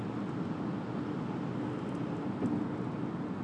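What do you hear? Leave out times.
Steady road noise heard from inside a car's cabin at freeway speed: tyres on wet pavement and the engine running.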